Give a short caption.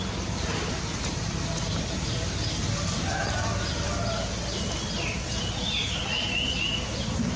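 Chicks peeping a few times in short chirps, with some lower calls from the flock, over a steady low background noise.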